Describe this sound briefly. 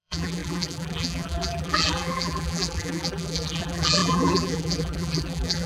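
Birds calling outdoors.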